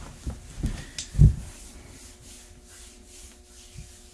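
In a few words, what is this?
hand rubbing skin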